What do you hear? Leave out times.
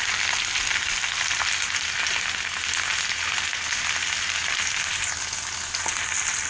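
Whole raw prawns frying in bubbling melted butter with onion in a nonstick frying pan, a steady crackling sizzle. A few sharp clicks stand out.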